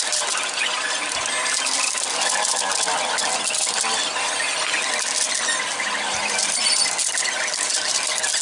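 Rapid plastic clicking of a 5x5 puzzle cube's layers being turned in quick succession, the clicks running close together.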